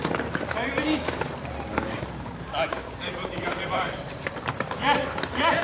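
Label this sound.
soccer players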